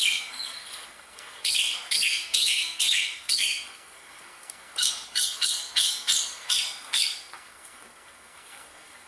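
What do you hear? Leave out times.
Javan myna calling.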